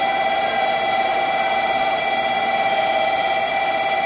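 Steady electrical hum of an electric train's on-board equipment, heard inside a carriage: several constant tones over a rushing background, with no change.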